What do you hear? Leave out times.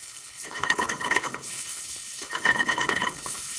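Amaranth grain popping and crackling in a hot, dry steel frying pan over a gas burner, a steady fizzing crackle.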